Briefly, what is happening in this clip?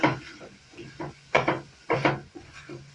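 A spatula stirring a chicken and broccoli stir-fry in a non-stick frying pan: irregular scrapes and knocks of the spatula against the pan.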